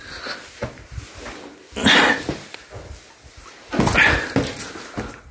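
A person huffing and groaning with effort, two loud heavy exhalations about one and a half and three and a half seconds in, while squeezing and clambering over rocks.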